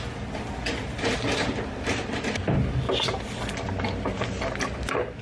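Scissors snipping and tearing thin plastic shrink-wrap off one-litre milk cartons, with crinkling of the film and cartons handled and knocked on a hard counter, the loudest knock a little past four and a half seconds in.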